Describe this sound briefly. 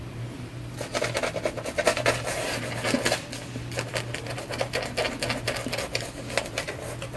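Semogue 620 boar-bristle shaving brush swirled over a lathered, stubbled face.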